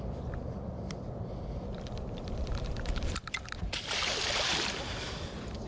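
Water splashing and sloshing against a boat's hull as a hooked bowfin thrashes at the surface, under a steady wind rumble on the microphone. A few sharp clicks come a little past three seconds in.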